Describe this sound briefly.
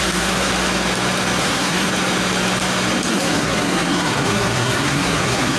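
Steady low machine hum under a background hiss.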